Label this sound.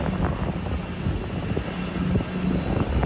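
aircraft engine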